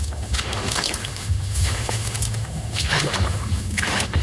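Shallow muddy rice-field water sloshing, with several short splashes, over a steady low rumble.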